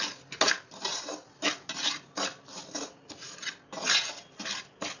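Perforated metal spoon scraping against a metal pan as it stirs dry roasted semolina and roasted gram flour together, in quick repeated strokes a little over two a second.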